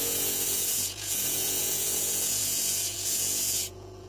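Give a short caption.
Wooden knob blank being sanded on a spinning disc sander.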